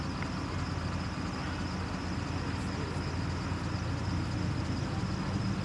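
Duramax 6.6-litre turbodiesel V8 of a Chevy 2500HD pulling truck running steadily at low revs, with no revving.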